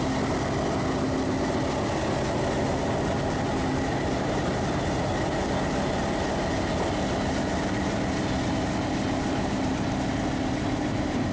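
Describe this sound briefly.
Diesel locomotive's engine running steadily as it moves slowly past at close range, shunting with passenger coaches in tow.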